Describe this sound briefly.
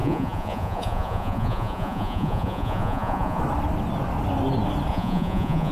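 Steady outdoor background with a faint murmur of distant voices.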